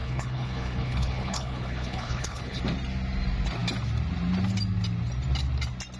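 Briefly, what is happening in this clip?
Komatsu D21P small bulldozer's diesel engine running under work, with scattered metallic clicks and clanks.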